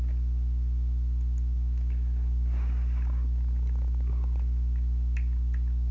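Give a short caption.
Steady low electrical hum with a stack of evenly spaced overtones, the mains hum picked up by the recording, with a few faint clicks over it.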